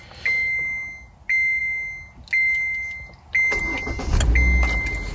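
Car warning chime dinging about once a second, each ding fading out. About three and a half seconds in, the 2015 Kia Forte's four-cylinder engine cranks and catches, its low running sound rising loudly. This is a start after the car has sat for hours, when this engine tends to die out unless the gas is tapped.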